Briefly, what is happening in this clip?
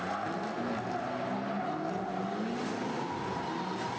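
Drift cars' engines revving up and falling back over and over as they slide through a corner, with tyre squeal and hiss from the spinning rear tyres.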